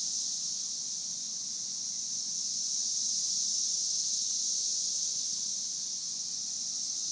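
Chorus of many cicadas singing together: a loud, steady, high-pitched screaming.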